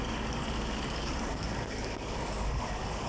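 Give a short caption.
Street traffic: cars driving by on the road, with a low rumble through most of the stretch.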